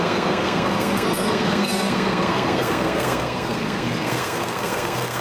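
Horizontal milling machine running steadily, its arbor-mounted cutter milling a crankshaft clamped on the table: a continuous, loud mechanical whir of cutter and gearing with metal cutting noise.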